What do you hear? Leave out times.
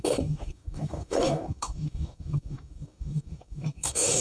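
Close-miked eating sounds: chewing and mouth clicks while eating rice mixed with curry, with fingers squishing and mixing the wet rice on a steel tray.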